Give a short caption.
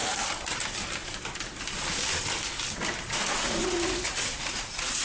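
Brown kraft packing paper crinkling and rustling as it is pulled and pushed out of a cardboard box, with many quick crackles.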